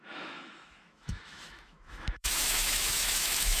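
Steady rush of a waterfall splashing onto rocks, starting abruptly a little past halfway. Before it there is only faint background noise with a couple of light knocks.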